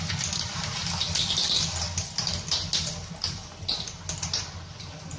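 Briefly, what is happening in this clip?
Bhatura deep-frying in hot oil in a kadai.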